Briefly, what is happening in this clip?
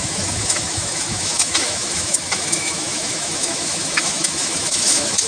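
Irregular sharp clicks and scrapes of a knife digging at the soil inside a hole in an earth bank, over a steady low background rumble.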